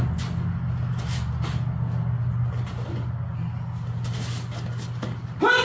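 A steady low mechanical hum with no change in pitch, with faint scattered ticks and rustles of movement over it. A man speaks one word near the end.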